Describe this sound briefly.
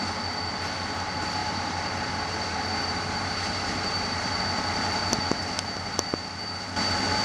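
GT22 diesel-electric locomotive pulling a train past at close range.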